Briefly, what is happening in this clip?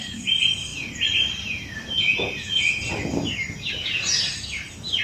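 Songbirds chirping outdoors: a continuous run of many short, high chirps, several sliding down in pitch.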